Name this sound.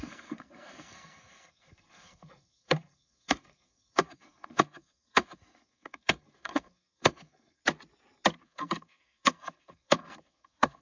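machete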